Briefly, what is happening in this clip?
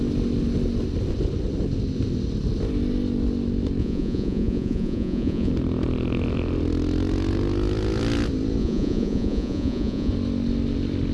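Single-cylinder four-stroke supermoto motorcycle engine under way, revving up and easing off again and again, its pitch climbing and dropping back with throttle and gear changes through the bends.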